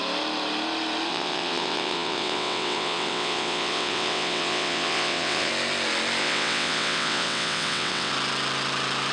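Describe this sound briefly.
Modified pulling tractors' engines running at full throttle while dragging a weight-transfer sled.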